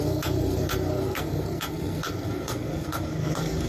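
Hand hammer forging a red-hot steel blade, made from an old file, on a block anvil: a steady rhythm of sharp metallic blows, a little over two a second, each with a brief ring.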